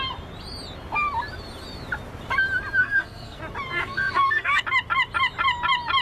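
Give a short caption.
Gulls calling.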